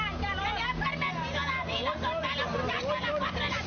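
Several voices talking and calling out over one another, with a steady low hum underneath.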